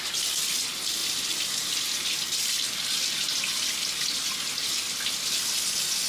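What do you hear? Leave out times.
Pre-cooked sausage patties frying in a small pan of hot butter and oil. The first stretch is quieter, with light clicks and a couple of low knocks.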